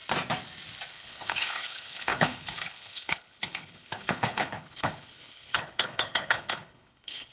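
Pasta and vegetables sizzling in a creamy sauce in a stainless steel pan, stirred with metal tongs that click and scrape against the pan. A fast run of clicks comes a little past halfway, then the stirring stops about seven seconds in and only a soft sizzle is left.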